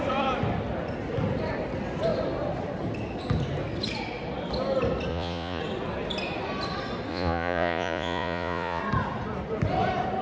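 A basketball dribbled on a gym court floor, with repeated bounces over the voices of players and spectators in a large gym.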